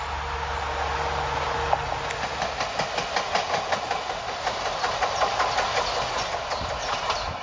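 630M diesel railbus passing: a steady engine drone, then, from about two seconds in, rapid rhythmic knocking from the wheels, the pounding of a wheel flat.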